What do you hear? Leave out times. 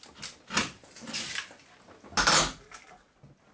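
A pry bar working a wooden batten strip off a log wall.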